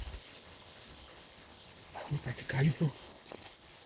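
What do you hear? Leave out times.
A steady high-pitched insect drone from the surrounding forest.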